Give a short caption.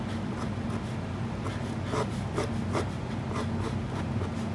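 A drawing tool scratching and rubbing on paper in short, faint strokes, with a few louder strokes, over a steady low hum.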